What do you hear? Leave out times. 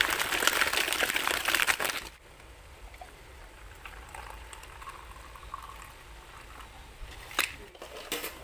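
Milk tea poured from a shaker and a jug into plastic cups over tapioca pearls.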